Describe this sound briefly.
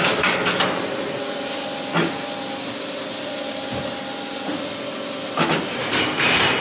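Factory machine noise: a steady hiss and hum of running machinery, broken by sharp metallic clanks and knocks of carbon-steel bar stock being handled and cut.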